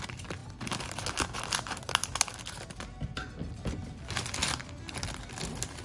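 Thin clear plastic parts bag crinkling and rustling in the hands as it is opened and clear plastic parts are pulled out of it, with irregular small crackles throughout.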